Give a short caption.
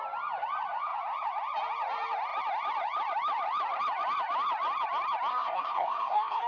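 Many ambulance sirens sounding at once as a column of ambulances drives past: fast yelps overlap slower rising-and-falling wails.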